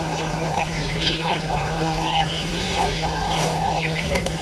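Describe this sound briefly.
Many small birds chirping and trilling together.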